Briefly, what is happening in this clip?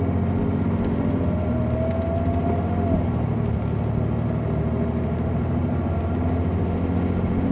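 A 2006 MCI D4500CL coach's Caterpillar C13 ACERT diesel heard from on board, working hard as the bus accelerates.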